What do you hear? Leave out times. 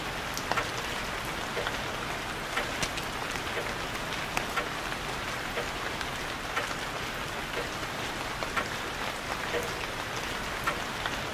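Steady rain: an even hiss with many small, random drop ticks, unchanging throughout.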